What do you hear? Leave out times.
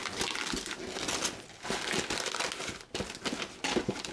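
Clear plastic wrapping and tissue paper crinkling and rustling in irregular bursts as hands rummage through and unwrap items in a cardboard box.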